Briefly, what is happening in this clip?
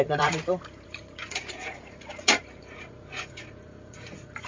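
A rope float line being hauled in hand over hand over the side of a small boat, with scattered light clicks and knocks against the hull and some water sounds.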